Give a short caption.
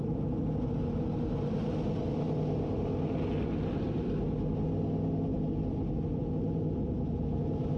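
358 small-block V8 of a dirt modified race car, heard from inside the cockpit, as the car slows from about 60 to 35 mph.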